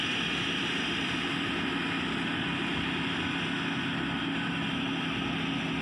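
Kaset Pattana 'Ngoen Mee' rice combine harvester with its Hino engine running steadily under load as it cuts and threshes rice, a constant engine hum with machinery noise over it.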